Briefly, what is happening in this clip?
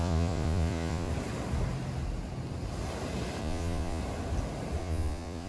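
Sea waves breaking and washing up onto a pebble beach in a steady surf noise, with wind rumbling on the microphone.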